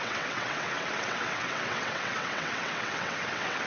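Steady, even rush of heavy rain and fast-flowing floodwater, with no separate events standing out.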